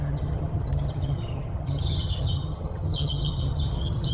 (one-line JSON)
{"title": "Schöneberger Südgelände, Berlin - afternoon park ambience", "date": "2019-04-20 17:30:00", "description": "art & nature park Schöneberger Südgelände, ambience on a warm Saturday afternoon in spring\n(Sony PCM D50, DPA4060)", "latitude": "52.46", "longitude": "13.36", "altitude": "47", "timezone": "Europe/Berlin"}